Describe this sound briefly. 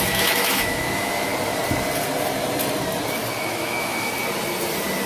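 Shark upright vacuum cleaner running on carpet, pushed back and forth, its motor pitch shifting slightly with each stroke.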